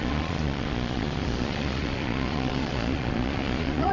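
Steady background noise of a large store, with a faint low hum and no distinct events.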